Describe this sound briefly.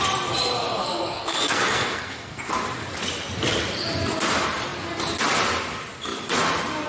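Squash rally.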